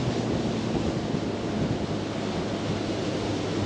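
Bass boat's outboard motor running under way: a low steady engine hum under wind buffeting the microphone and water rushing along the hull.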